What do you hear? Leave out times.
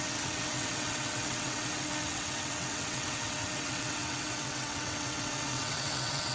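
Steady cockpit noise aboard a KC-135 Stratotanker: a low, even hum under a constant hiss.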